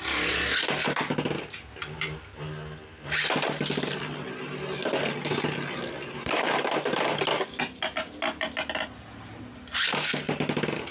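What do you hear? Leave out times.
Two metal-wheeled Beyblade spinning tops, Lightning L-Drago 100HF and Burn Phoenix 135MS, whirring and scraping around a Beyblade stadium, clashing again and again with sharp clicks and grinding bursts.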